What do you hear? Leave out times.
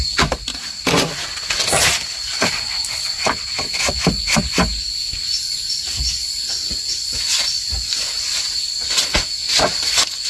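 Irregular knocks, clicks and scrapes of bamboo being handled: a thin bamboo rod pushed and worked through a hole cut in a green bamboo post, and a bamboo crossbar fitted between posts. A steady high insect drone runs underneath.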